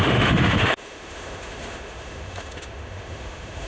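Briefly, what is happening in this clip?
Steady outdoor wind noise around the spinning homebuilt wind turbine.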